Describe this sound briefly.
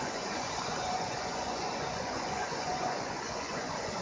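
Heavy monsoon rain falling as a steady, even rush of noise.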